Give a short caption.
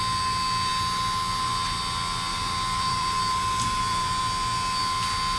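Steady electrical hum with a thin, constant high tone above it, unchanging throughout.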